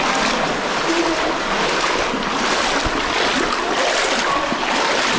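Water splashing and sloshing in uneven surges as people wade through a creek inside a cave.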